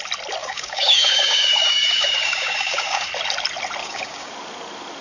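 Liquid trickling, beginning as a spatter of small crackly ticks and settling about a second in into a steady high ringing tone that sinks slightly and fades.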